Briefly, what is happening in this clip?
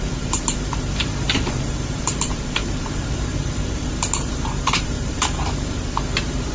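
Computer keyboard keys tapped in short, irregular clusters, single shortcut-key presses rather than continuous typing, over a steady low hum.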